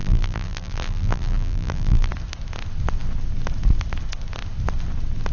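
Old-film crackle effect: steady hiss and low hum with scattered sharp clicks and a low thump about every two seconds.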